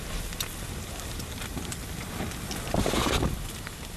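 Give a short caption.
Plastic tarp rustling with scattered light knocks as a smoking teepee's tarp is pulled aside and meat on wooden sticks is handled.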